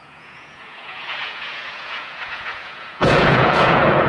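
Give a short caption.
Artillery shells exploding: a rising rush of noise.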